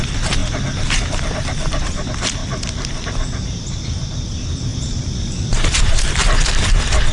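Dog panting close to the microphone in quick noisy breaths over a low rumble. It eases off about four seconds in and comes back louder about six seconds in.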